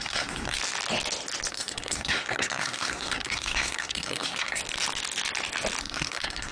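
Shiny plastic baggie crinkling and crackling as it is worked open by hand, with a sharp click at the very end.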